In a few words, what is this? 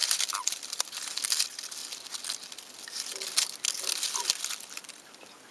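rustling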